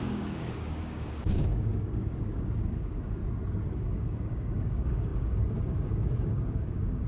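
Steady low rumble of road and engine noise inside a moving vehicle's cabin. A sharp click about one and a half seconds in marks the switch from quieter background to the driving noise.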